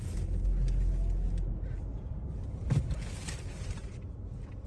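Low rumble of a vehicle driving on a dirt road, heard from inside the cabin, with a single sharp knock about three seconds in.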